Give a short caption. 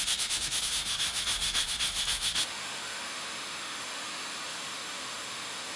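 Hand sanding with a sheet of sandpaper on a carbon-fibre-wrapped joint in wooden table legs.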